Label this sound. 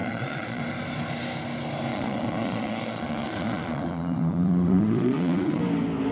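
truck engine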